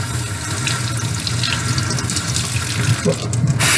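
Kitchen tap running into a stainless steel sink as the water is switched to cool; the rush of water grows suddenly louder just before the end.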